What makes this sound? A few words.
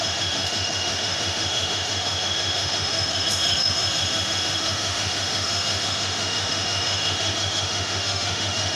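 diesel locomotive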